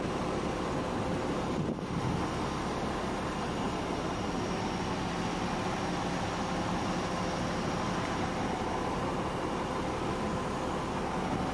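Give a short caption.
Truck engine on a digger derrick running steadily at idle.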